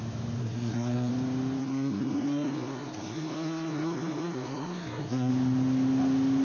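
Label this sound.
car engine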